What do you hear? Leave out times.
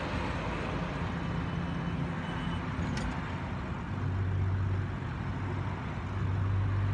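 Steady in-cabin road and engine noise of a Mahindra XUV500 cruising on a highway. A low drone swells and fades several times.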